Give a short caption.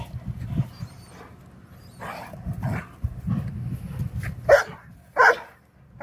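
Vizsla dogs barking in play.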